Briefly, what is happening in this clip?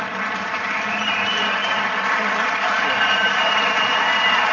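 A large audience applauding at length after a speech.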